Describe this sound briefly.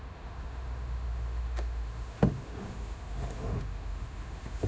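Canoe being paddled on calm water: a steady low rumble of the strokes.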